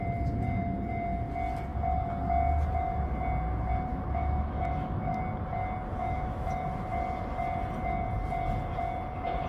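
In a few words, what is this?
crossing bell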